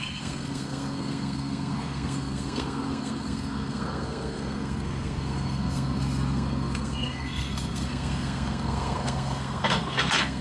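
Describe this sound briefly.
Flexible-shaft rotary carving tool running at a steady pitch, its coarse burr grinding wood.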